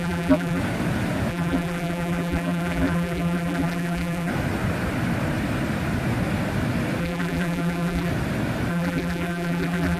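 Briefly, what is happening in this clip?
Wide, low waterfall cascading over a rock ledge.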